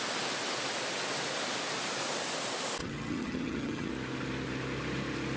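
Waterfall rushing, an even hiss of falling water. About two and a half seconds in it cuts abruptly to a boat motor running steadily at a constant pitch.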